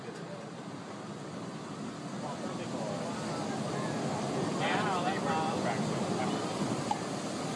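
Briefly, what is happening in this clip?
Small amusement-park train running along its track, heard from an open passenger car.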